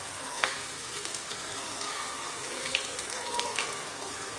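Vegetable Manchurian balls deep-frying in hot oil in a steel kadhai: a steady sizzle with a few small crackles.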